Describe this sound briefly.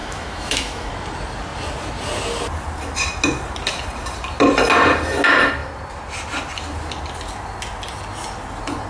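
Short hardwood strips being handled and set down on the aluminium top of a router table, making a few sharp wooden knocks and clatters.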